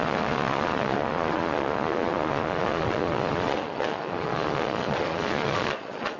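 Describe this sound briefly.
Tram passing close by on its tracks, running steadily.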